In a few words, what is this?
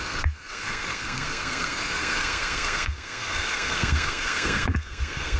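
river rapids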